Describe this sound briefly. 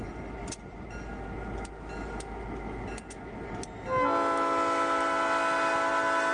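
SD-M diesel locomotive IBCX 814 running past, its wheels clicking over rail joints.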